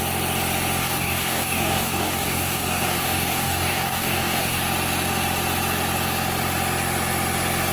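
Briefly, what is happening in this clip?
New Holland 5620 tractor's diesel engine running steadily.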